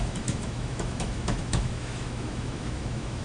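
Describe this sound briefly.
Computer keyboard typing: scattered, irregular keystroke clicks over a low steady hum.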